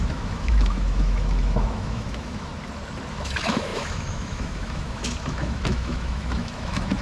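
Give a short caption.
River water gurgling and lapping around a bamboo raft as it moves along.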